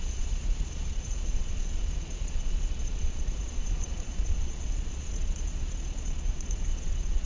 Sound effects > Objects / House appliances
product from Ikea